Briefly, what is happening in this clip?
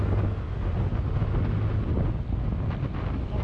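Motorcycle engine running at riding speed under heavy wind rush on the microphone.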